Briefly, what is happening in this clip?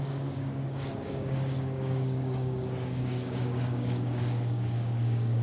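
Cessna 208B Caravan's single PT6A turboprop flying overhead: a steady propeller drone that swells as the aircraft approaches.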